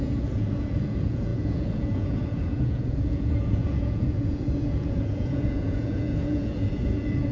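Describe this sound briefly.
Freight train cars rolling steadily past, a mix of boxcars and double-stack container well cars, with wheels rumbling and clacking on the rails.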